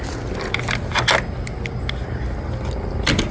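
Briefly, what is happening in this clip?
Metal hasp and latch on a wooden shed door clicking and clinking as it is worked open.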